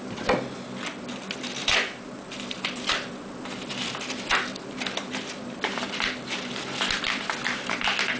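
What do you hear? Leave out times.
Scissors cutting open a paper mailer envelope, with the paper crackling and rustling as it is turned over and handled. The sound is a run of irregular sharp snips and crackles.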